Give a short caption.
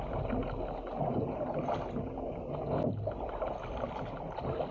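Water splashing and rushing along the hull of a Stealth 457 fishing ski being paddled through open-sea chop, in an irregular steady wash.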